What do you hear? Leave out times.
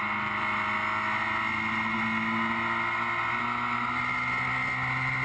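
Kawasaki Z750's inline-four engine running hard at speed.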